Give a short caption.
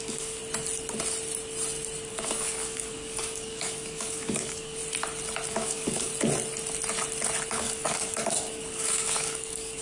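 Wooden spoon stirring and scraping butter and caster sugar in a glass bowl, with frequent small clicks and taps of the spoon against the glass as the mixture is creamed. A faint steady hum runs underneath.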